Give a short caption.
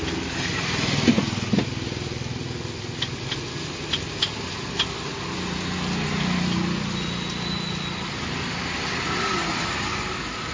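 Street traffic with motorcycles going by: a steady engine rumble that swells and fades several times.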